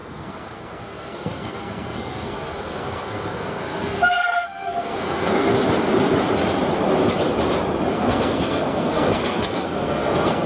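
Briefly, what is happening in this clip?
Freight train approaching and passing, getting steadily louder.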